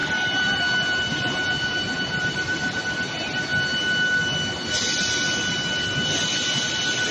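IGBT induction billet heating furnace running with a steady high-pitched whine, over the broad rumble of a steel mill hall. About four and a half seconds in, a loud hiss joins in and carries on with a short break.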